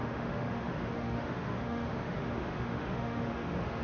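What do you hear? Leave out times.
Steady hum and rush of Shinkansen trains standing at a station platform, including the air-conditioning units of a stopped 500 series train.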